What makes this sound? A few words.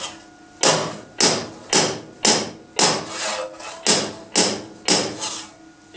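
hammer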